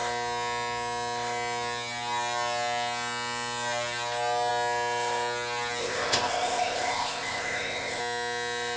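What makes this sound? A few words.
hair clippers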